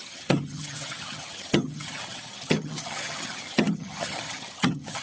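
Water gushing out of holes knocked in the side of an old bathtub, with five hollow knocks on the tub about once a second.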